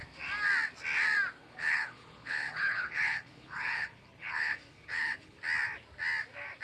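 Several house crows cawing loudly and without pause, about two harsh caws a second, the calls overlapping: the clamour crows raise when they gather around a dead or downed crow.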